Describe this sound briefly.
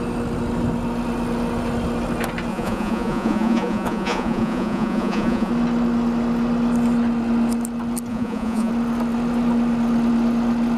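The service truck's Caterpillar 3208 V8 diesel runs steadily while its truck-mounted air compressor is on and working, pumping up air pressure. It gives one steady hum.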